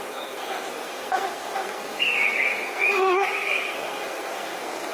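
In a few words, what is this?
mistle thrush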